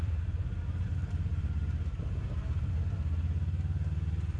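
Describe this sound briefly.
Side-by-side UTV engine running steadily while the machine crawls down a rocky trail.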